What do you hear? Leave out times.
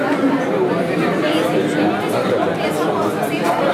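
Many people talking at once: a steady hubbub of overlapping voices from a crowd packed into an office.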